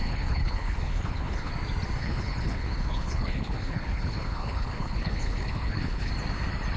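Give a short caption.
Outdoor ambience: wind rumbling on the microphone, unsteady and low, with insects chirping faintly and steadily in the grass.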